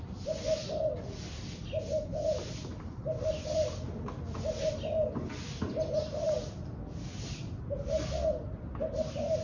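Spotted dove cooing: short two-part coo phrases repeated about once a second, seven in all, with a pause of about a second before the last two. Wind hisses in gusts and rumbles on the microphone behind it.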